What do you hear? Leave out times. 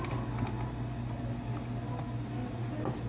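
Drink-making clatter at a cafe counter: ice clinking in plastic cups, with knocks of cups and a stainless steel pitcher.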